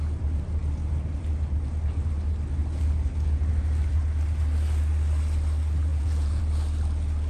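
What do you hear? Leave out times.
Steady low drone of a passenger motor ship's engine heard from on board.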